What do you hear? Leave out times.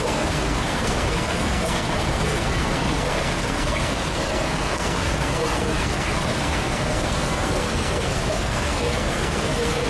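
Steady rain falling and pattering on surfaces, an even hiss with no letup.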